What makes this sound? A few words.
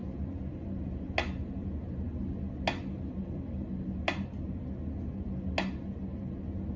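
metronome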